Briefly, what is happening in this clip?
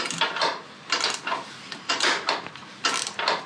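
Irregular metallic clinks and knocks of bolts and hand tools being handled on a wooden trailer deck while a mower wheel stop is fitted, often several in quick succession.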